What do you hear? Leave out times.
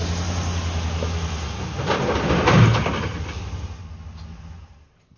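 Ram pickup truck driving slowly past, its engine running with a steady low hum.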